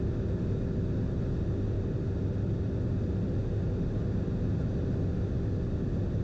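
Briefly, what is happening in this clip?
Skoda Octavia RS245's 2.0-litre turbocharged four-cylinder engine pulling hard under full throttle at around 240 km/h, heard from inside the cabin, its revs creeping up slowly near the top speed, with wind and tyre noise.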